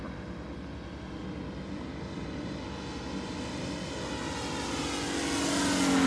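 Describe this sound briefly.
Saito FG-60R3 three-cylinder radial four-stroke petrol engine and propeller of a 1/5-scale RC Focke-Wulf 190 D9 in a flypast.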